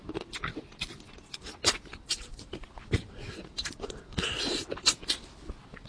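Close-up wet mouth sounds of someone eating rabbit head by hand: irregular lip smacks and sharp clicks, with two brief slurps as meat is sucked off the bone, one at the start and one about four and a half seconds in.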